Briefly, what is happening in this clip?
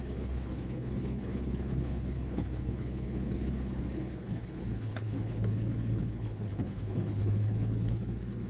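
Car engine and road noise heard from inside the cabin while driving slowly on a wet road.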